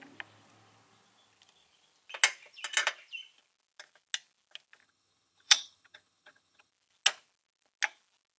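Needle-nose pliers working a Honda Elite 50's front brake shoe return springs off the shoes and backing plate. A short burst of scraping clicks comes a little over two seconds in, followed by a series of sharp clicks about a second apart.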